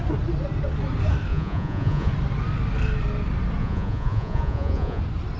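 Street ambience: passersby talking nearby over a steady low rumble of road traffic.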